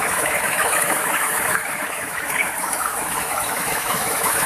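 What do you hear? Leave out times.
Small waterfall on a forest stream.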